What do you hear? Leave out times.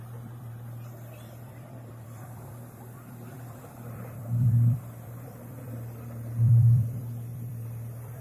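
Jet ski engine running steadily as it pumps water up the hose to a flyboard.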